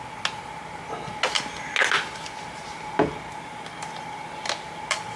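A handful of light, sharp clicks and taps from small craft pieces being handled on a plastic cutting mat, the loudest a quick pair about one and a half seconds in, over a faint steady hum.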